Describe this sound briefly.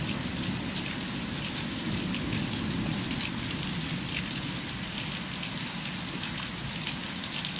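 Steady rain pattering.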